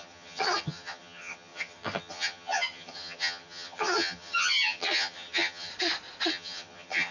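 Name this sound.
human breathing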